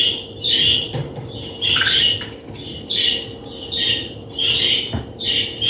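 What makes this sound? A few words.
bird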